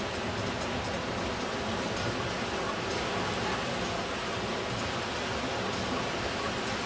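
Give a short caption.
Steady rush of breaking, churning whitewater in an artificial surf wave pool.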